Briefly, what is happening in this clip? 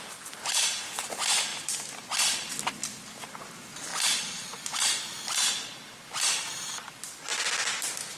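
Footsteps crunching on dry leaf litter along a forest path.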